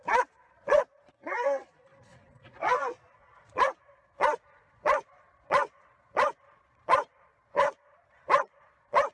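Belgian Malinois barking up at a man standing still in a training blind, the bark-and-hold of protection work. A few quick, uneven barks open, then a steady run of sharp barks about every two-thirds of a second.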